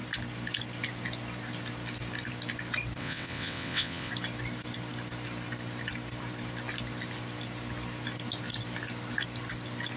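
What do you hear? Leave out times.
Cat chewing and lapping juicy roast beef from a bowl: faint, irregular wet clicks and smacks, over a steady low hum.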